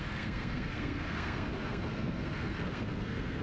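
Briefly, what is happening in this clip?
Yamaha Ténéré 700's parallel-twin engine running at a steady cruise, its note rising and falling slightly with the throttle, under heavy wind and road noise on the camera microphone.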